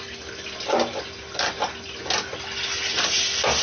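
Screwdriver working a terminal screw on a breaker box's ground bar to clamp a ground wire: a few sharp, small metal clicks and scrapes, spread out. A steady hiss comes in near the end.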